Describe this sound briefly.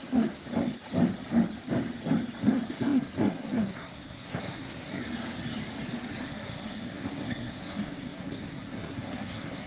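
Steam locomotive working a train away.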